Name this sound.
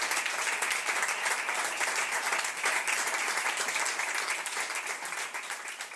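applause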